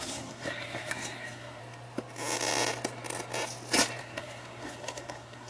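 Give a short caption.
Hands scratching, scraping and tearing at a sealed cardboard booster pack of pre-painted miniatures that is hard to open.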